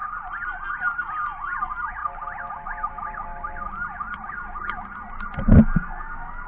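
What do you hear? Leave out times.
Emergency sirens of an ambulance convoy sounding together.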